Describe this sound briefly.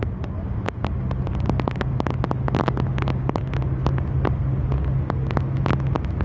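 A bus's engine droning low and steady with road noise, overlaid with frequent irregular clicks and rattles.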